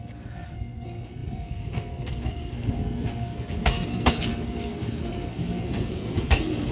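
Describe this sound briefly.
A Fujikyu 6000 series electric train (ex-JR 205 series) approaching and rolling into the station. Its running noise grows steadily louder.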